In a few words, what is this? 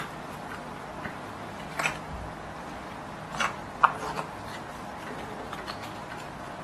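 toy model kit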